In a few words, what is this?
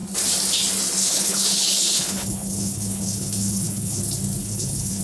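running water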